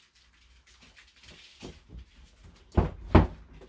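Two heavy thumps about a third of a second apart, after a stretch of faint clicks and rustling.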